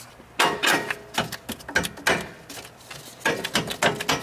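About a dozen irregular, sharp metallic clicks and knocks, a few ringing briefly. These are steel suspension parts and a bolt being knocked into line while an aftermarket rear lower control arm is fitted.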